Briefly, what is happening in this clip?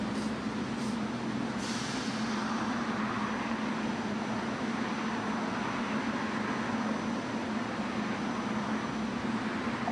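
Train running by.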